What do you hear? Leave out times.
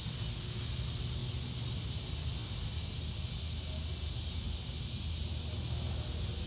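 A chorus of cicadas singing loudly as one steady, unbroken high buzz, with a low rumble underneath.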